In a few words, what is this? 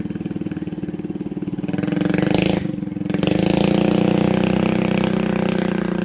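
mini bike engine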